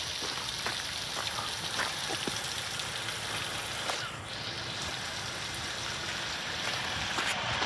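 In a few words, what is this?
car tyres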